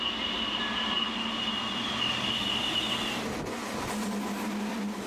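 Meitetsu 3500-series electric train running through the station at speed without stopping: a loud rush of wheels on rail and air, with a steady high whine that stops about three and a half seconds in. The noise drops away at the very end as the last car passes.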